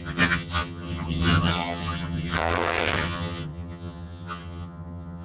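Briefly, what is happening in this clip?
Icy water sloshing and splashing as a winter swimmer hauls himself out of an ice hole onto the ice, in several irregular rushes.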